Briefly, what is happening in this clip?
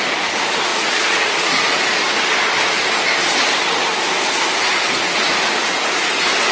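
Steady machinery din of a salmon-processing line running, with a faint steady hum through it.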